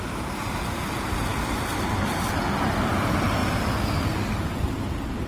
Sound effects > Vehicles
A car passing by from distance on Lindforsinkatu 2 road, Hervanta aera. Recorded in November's afternoon with iphone 15 pro max. Road is wet.
rain, tampere